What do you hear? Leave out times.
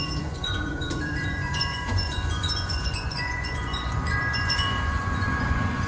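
Wind chimes ringing in the breeze.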